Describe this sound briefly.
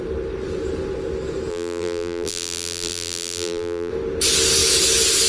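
Compressed-air spray gun hissing as clear coat is laid onto a car roof in passes.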